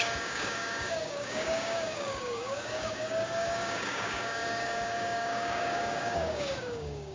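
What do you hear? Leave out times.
Electric balloon pump running while it inflates a foil balloon: the motor spins up at once to a steady whine.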